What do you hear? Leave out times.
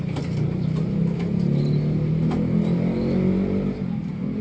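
An engine running.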